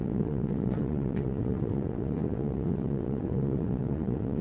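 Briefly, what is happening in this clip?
Jet airliner cabin noise in cruise: a steady low roar of engines and airflow, with a few faint clicks.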